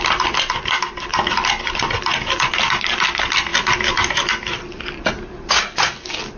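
Parmesan cheese being grated on a small hand grater: quick rasping strokes, several a second, which stop about five seconds in, followed by a few separate knocks.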